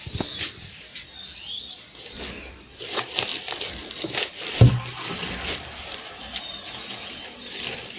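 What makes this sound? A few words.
handling noise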